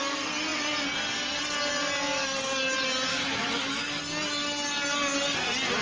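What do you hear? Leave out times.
Several 5th-scale gas RC off-road trucks' small two-stroke engines revving up and down at once, their pitches repeatedly rising and falling as they race.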